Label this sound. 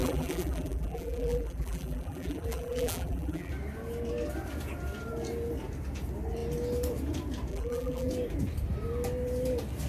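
pigeon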